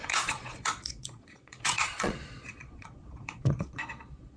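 Handling noise from a small metal Thunderbolt dock case being gripped and turned in the hands: scattered sharp clicks and light rubs of fingers and metal, the loudest about two seconds in.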